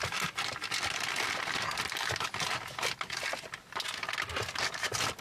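Clear plastic bag crinkling and rustling in irregular bursts as it is handled to unwrap a new gear knob.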